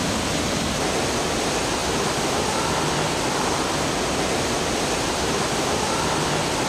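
Dense artificial rain pouring steadily from a ceiling grid of valve-controlled nozzles onto a grated floor: an even, unbroken hiss of falling water.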